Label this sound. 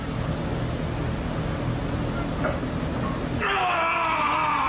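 yell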